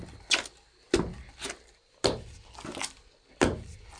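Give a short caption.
Long wooden pestle pounding sticky rice dough in a wooden mortar.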